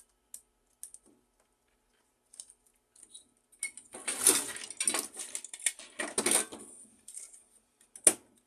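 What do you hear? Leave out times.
Plastic and metal parts of a laser printer's fuser assembly being handled and fitted together by hand: scattered clicks and light clatters.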